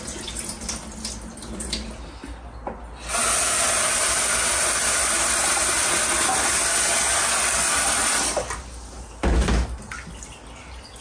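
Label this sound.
water tap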